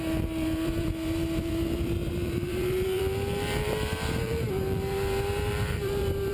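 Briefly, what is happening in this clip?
Sport bike engine running hard at track speed, heard from an onboard camera with wind rush on the microphone. The engine note rises and falls several times as the rider accelerates and rolls off through corners.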